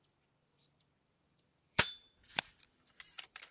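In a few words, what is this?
air rifle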